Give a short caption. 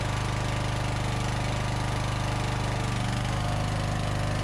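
Toro LX460 lawn tractor's engine running steadily while the tractor creeps forward in drive on its freshly rebuilt transmission.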